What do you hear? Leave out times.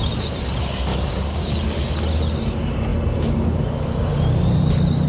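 Redcat Ground Pounder RC monster truck driving on sand: its brushed electric motor and gears whining up and down with the throttle over a steady rush of tyre and running noise.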